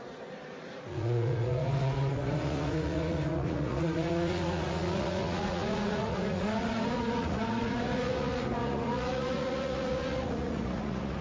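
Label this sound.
race car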